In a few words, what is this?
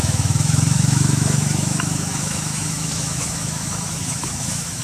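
vehicle engine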